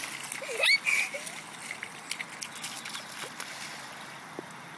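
A board skimming across shallow rainwater on grass, with light splashing and scattered small ticks. About a second in there is a short, sharp rising squeal.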